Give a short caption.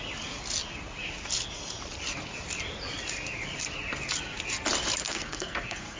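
Wet clay being pressed, patted and smoothed by hand, with scattered soft taps and clicks and occasional bird chirps.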